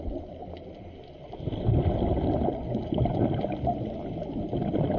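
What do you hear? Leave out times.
Scuba diver breathing through a regulator underwater.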